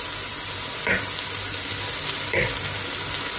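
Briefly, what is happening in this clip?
Onions and tomato pulp sizzling in a hot non-stick wok while a wooden spatula stirs and mashes them, with scattered taps and scrapes of the spatula on the pan.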